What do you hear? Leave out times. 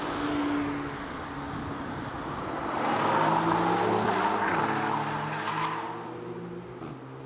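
Performance cars driven hard, an Audi S3 among them. First an engine revs up through the gears with quick shifts. After a sudden cut, cars rush past at speed several times, each pass swelling and fading away.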